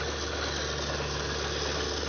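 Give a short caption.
A borewell drilling rig runs steadily.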